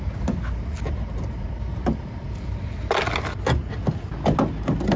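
Scattered small clicks, taps and scrapes as hands and a thin pry tool work at the felt trunk-lid liner of a Honda Accord and its plastic push clips, with a louder scrape about three seconds in and a few sharp clicks a little after.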